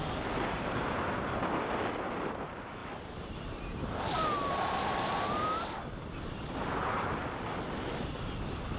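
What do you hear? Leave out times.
Wind rushing hard over the microphone of a tandem hang glider in flight.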